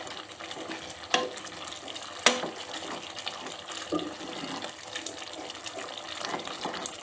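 Wooden mathu masher churning and mashing cooked green gram in an aluminium pressure cooker: steady wet stirring and sloshing, with sharp knocks of the masher against the pot about one and two seconds in.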